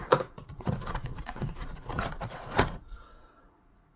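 Clear plastic takeout container lids crackling and a cardboard food box being handled and shut, a quick run of crinkles and clicks for about three seconds that then eases off.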